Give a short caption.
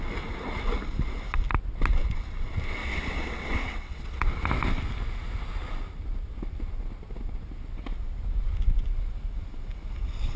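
Riding down packed snow: a continuous scraping hiss of edges sliding and carving over the snow that swells and fades with each turn. It is broken by sharp knocks and clacks.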